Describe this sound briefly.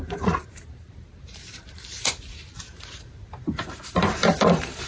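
Thin plastic tablecloth strips rustling and crinkling as they are folded and handled.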